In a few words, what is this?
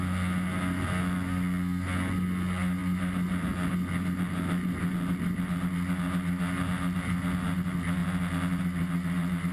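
tricopter motors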